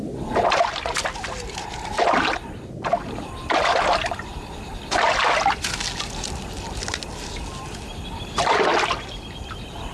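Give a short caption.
Fish splashing in shallow floodwater.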